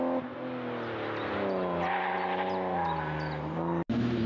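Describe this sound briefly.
Rally car engines under hard acceleration: first a BMW E30 rally car pulling away, its pitch climbing and dropping back at each upshift. After a sudden cut, another rally car's engine revs up and down, rising and falling repeatedly.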